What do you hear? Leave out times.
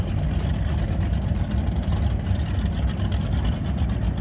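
Motorboat engine running steadily, a low drone with wind and water noise over it.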